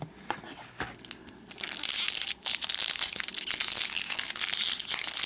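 Crinkly plastic wrapper of a 1991 Topps Stadium Club baseball card pack being torn open and crumpled in the hands. It is a dense crackling that starts about two seconds in, after a few light clicks.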